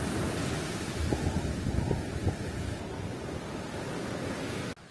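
Sea surf washing on the beach with wind buffeting the microphone, a dense gusty rush heaviest in the low end. About four and a half seconds in it cuts off abruptly to a much quieter background.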